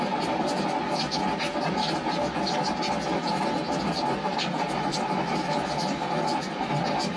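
Rain falling on a wooden deck: a steady hiss of rainfall with single drops ticking irregularly on the wet boards.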